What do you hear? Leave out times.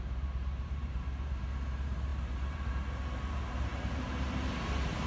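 Class 66 diesel freight locomotive approaching and passing close by, its two-stroke V12 engine running.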